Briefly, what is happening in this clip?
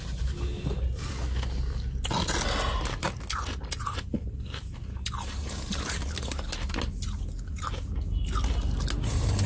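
Close-miked chewing and crunching of shaved ice: many sharp crunches, over a low rumble that swells a few times.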